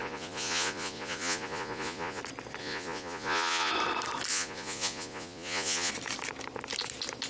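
Thin clear plastic accessory bag crinkling and crackling as fingers work it open to free a toy figure's staff, with a louder burst of rustling about halfway through.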